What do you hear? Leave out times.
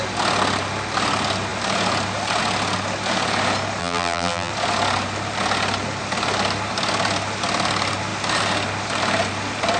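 Tractor-driven wood chipper running with a steady low drone from the tractor engine.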